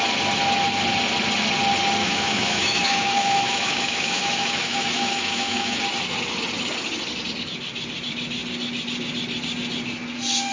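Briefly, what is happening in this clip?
Kitchen-towel paper rewinding machine running.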